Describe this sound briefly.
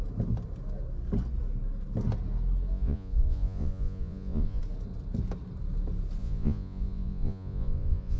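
In-cabin sound of a Maruti Suzuki Swift AMT moving slowly over a potholed, broken road: a steady low engine and road rumble.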